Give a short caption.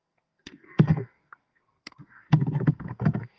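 Computer keyboard and mouse clicks at an irregular pace, some sharp and some duller thuds, over a faint steady hum.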